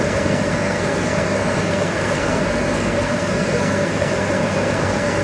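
Steady room tone: an even low hum with hiss and no distinct events.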